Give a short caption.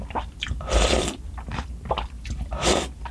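Close-miked eating sounds of soupy spicy instant noodles: slurping, chewing and mouth noises, with a spoon scraping and clicking against the stainless steel pan.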